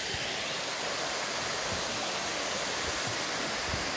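Steady rushing of a waterfall.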